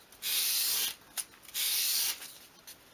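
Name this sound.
sandpaper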